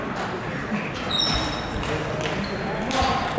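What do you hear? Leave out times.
Table tennis balls clicking irregularly off bats and tables, from several tables in play at once, over a murmur of voices in a sports hall.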